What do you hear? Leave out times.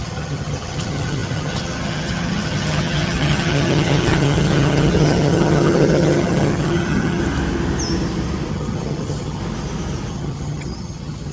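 A motor vehicle passing by.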